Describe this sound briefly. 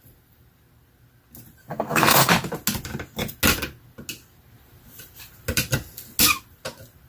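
Irregular sharp clicks, taps and clatters of a screwdriver prying parts off an old computer motherboard, with small salvaged pieces tossed onto the scrap pile on the workbench.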